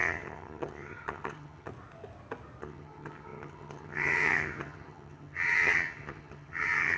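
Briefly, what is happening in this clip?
Crow cawing.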